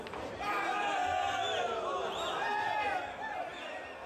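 A single click from the table as the shot is struck, then a crowd of spectators shouting and cheering a potted ball that levels the score, loudest about a second in and dying down near the end.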